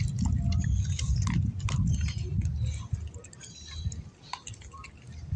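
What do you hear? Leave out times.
Beagle chewing and crunching a raw chicken breast bone.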